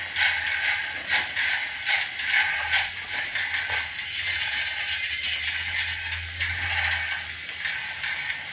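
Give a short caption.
Large-scale model steam locomotive running slowly on its track, its gearing and wheels giving a steady mechanical clicking over a faint low hum.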